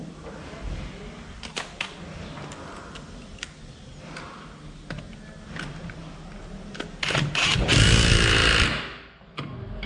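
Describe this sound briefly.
Cordless impact wrench hammering in two bursts, tightening the variator nut on a 50cc scooter's belt drive.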